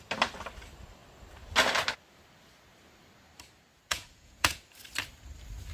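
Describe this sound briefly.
Machete blade striking a green bamboo pole in quick repeated chops, scoring and cracking the culm so it can be split open into flat strips.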